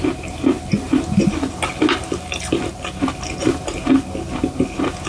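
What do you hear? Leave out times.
Close-up crunching and chewing of baked edible clay (barro).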